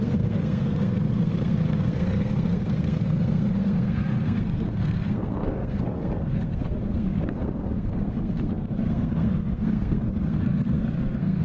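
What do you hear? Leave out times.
A pack of dirt-oval racing karts, powered by single-cylinder four-stroke clone engines, running together in a steady, continuous drone as they circle the track.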